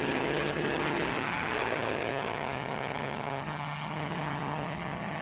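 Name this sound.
drag racer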